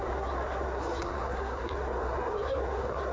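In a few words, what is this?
ambience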